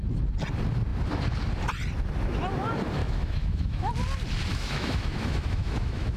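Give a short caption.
Strong wind buffeting the microphone, a loud, steady low rumble.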